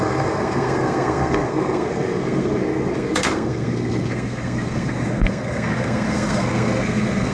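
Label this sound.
running water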